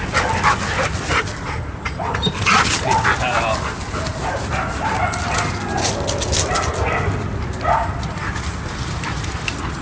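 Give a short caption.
Husky making short yips and whines while playing.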